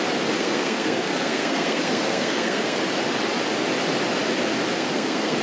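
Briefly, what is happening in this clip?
Steady rushing of a fast-flowing river swollen with snowmelt, its white water churning.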